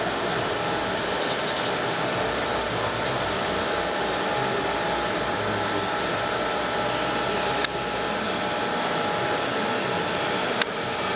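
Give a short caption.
AMADA HFA 330 automatic band saw running with a steady machine hum as its saw head feeds down.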